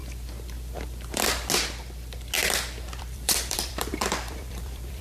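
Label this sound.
dog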